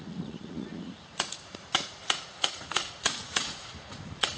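Paintball markers firing a string of about ten sharp pops, roughly three a second, starting about one and a half seconds in.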